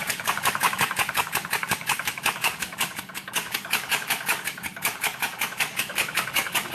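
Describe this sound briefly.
Two-stroke weed-eater engine converted to run on compressed air, running steadily at about 60 PSI: each stroke knocks its slam valve open, giving a rapid, even clacking of air puffs.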